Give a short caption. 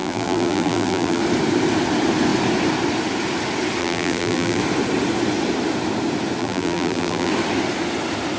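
Small waves breaking and washing up the sand at the water's edge.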